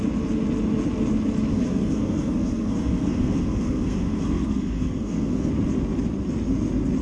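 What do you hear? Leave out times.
Engine of a small motor vehicle being ridden, its note rising as it pulls away, holding steady while cruising.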